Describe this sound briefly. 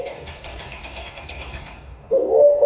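Spotted dove cooing over and over.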